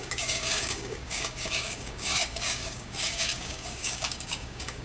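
Folded paper entry slips being shaken in a ceramic mug for a prize draw: a faint, irregular run of short rattles and scrapes that dies away near the end.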